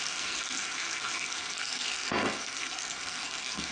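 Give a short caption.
Chicken curry with potatoes and carrots sizzling and simmering in a nonstick pan, stirred with a wooden spatula.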